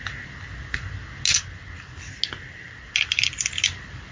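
Light clicks and taps of a small diecast toy trailer being handled as its little ramps are slid into place under the bed: one sharp click about one and a half seconds in, then a quick run of light clicks near the end.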